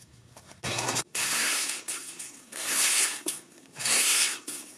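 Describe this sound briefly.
Drain-cleaning machine working its cable in an outdoor sewer cleanout.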